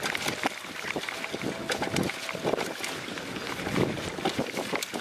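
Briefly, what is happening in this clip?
Mountain bike riding over a rough dirt trail: tyres rolling on the dirt and the bike rattling in rapid, irregular knocks, with wind buffeting the microphone.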